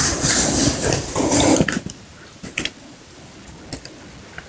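Rustling and scuffling of a small dog tussling on a satin bedspread for about two seconds, then near quiet with a few faint clicks.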